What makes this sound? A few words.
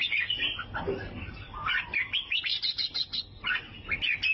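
bulbul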